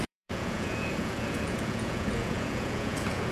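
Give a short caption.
Truck diesel engine running steadily, as on a truck-mounted crane at work.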